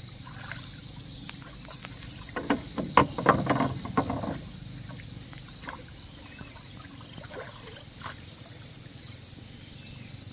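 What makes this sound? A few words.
water splash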